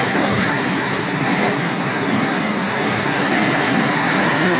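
Steady wash of choppy sea water, with a couple of brief knocks right at the start.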